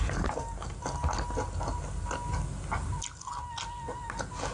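Close-miked mouth sounds of a person chewing a mouthful of smashed fried egg and rice, with many small wet clicks and bites.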